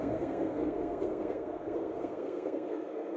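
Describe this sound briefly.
Electric locomotive-hauled passenger express passing through a station.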